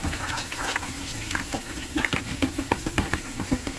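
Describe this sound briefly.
Hot oil sizzling and crackling with many small pops as breaded, skewered sticks deep-fry in a pan, over a steady low hum.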